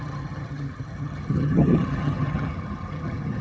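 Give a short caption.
Compact tractor's diesel engine running steadily under load while it pulls a cultivator through grassy ground.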